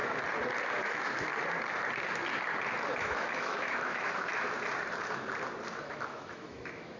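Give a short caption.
Audience applauding.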